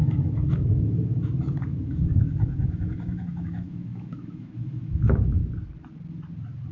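Hand-sanding a small metal gamecock spur cap against sandpaper: a continuous low, rough rubbing and scraping, with a sharp knock about five seconds in.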